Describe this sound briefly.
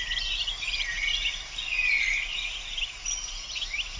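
Small birds chirping: a dense, continuous stream of rapid high chirps.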